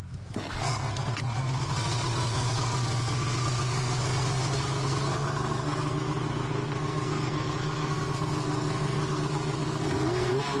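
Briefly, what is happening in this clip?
Arctic Cat M8 snowmobile's two-stroke twin engine running just after starting, its pitch wavering with a few brief throttle blips.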